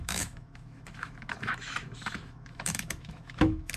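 Irregular clicks and knocks of a cordless drill and a plastic drum drain-auger attachment being handled and fitted together, with a louder knock near the start and another near the end.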